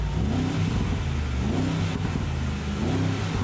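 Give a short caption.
Mercedes-AMG G 63 4x4²'s twin-turbo 4.0-litre V8 running through its side-exit exhaust, revved in short repeated blips, each a quick rise in pitch over a steady low rumble.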